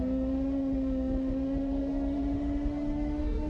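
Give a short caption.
Legends race car's Yamaha four-cylinder motorcycle engine running hard under racing load, heard from inside the cockpit. Its note holds near steady and jumps or dips sharply several times as the driver changes gear.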